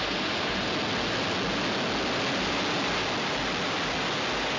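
Falcon 9 first stage's nine Merlin engines firing at liftoff as the rocket climbs off the pad: a steady, even rush of noise.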